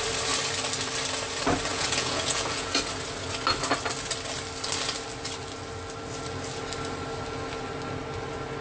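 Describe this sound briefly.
Scrambled eggs sizzling in a hot nonstick wok while a spatula stirs and scrapes them.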